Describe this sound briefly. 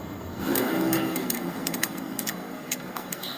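Scattered light metallic clicks and taps as a metal motor end cover is fitted by hand onto the pump motor body.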